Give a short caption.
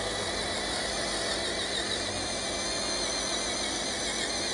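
HG P802 RC scale truck's electric drive motor and all-metal gear-reduction transmission whining under load as it crawls over wet grass, the pitch wavering up and down with the throttle.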